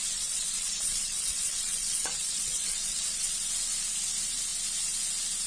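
Freshly added grated radish sizzling in hot oil in a kadai: a steady, even hiss.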